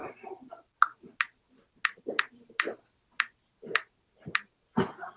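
Fingertips tapping keys on an iPad Pro's on-screen keyboard while typing a password: about ten light clicks, roughly two a second.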